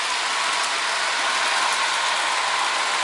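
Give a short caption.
HO scale model freight train rolling along the track: a steady fine clatter of wheels and running gear.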